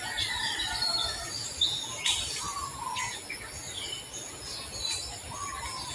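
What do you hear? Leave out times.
Birds chirping in short, scattered calls over a steady high insect-like drone.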